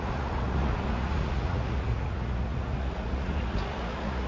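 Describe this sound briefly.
City street traffic.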